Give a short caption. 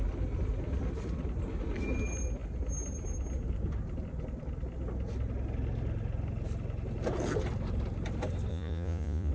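Low, steady rumble of a car idling, heard from inside the cabin.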